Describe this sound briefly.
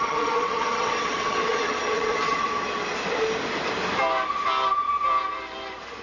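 Freight train of trailer-on-flatcar cars rolling past close by on a tight curve, the wheels squealing in several shrill held tones that come and go over the clatter of wheels on the rails. The squeal is the wheel flanges grinding against the rail on the curve.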